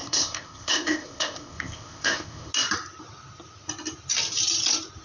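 Metal ladle stirring thick mutton gravy in an opened pressure cooker pot, clinking and scraping against the pot's side in irregular knocks.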